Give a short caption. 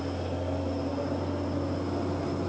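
Diesel engine of an older Mercedes-Benz tour bus running at a steady, unchanging pitch as the bus approaches, mixed with motorcycles and small vehicles passing close by.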